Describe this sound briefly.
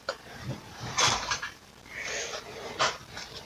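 Basketball trading cards being handled between names: a few short rustles and clicks as cards are picked up and shuffled.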